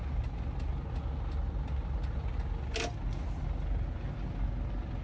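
A vehicle's engine running, heard from inside the cab as a steady low rumble, with a light regular ticking about three times a second and one louder click about two and a half seconds in.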